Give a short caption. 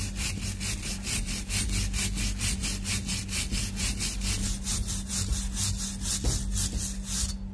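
Heavy rust being scraped off an old iron hatchet head with a flat steel blade: a run of quick, sharp, uneven scrapes.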